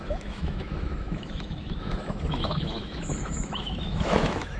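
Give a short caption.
Wind buffeting the microphone over water lapping against a small boat, with scattered faint knocks.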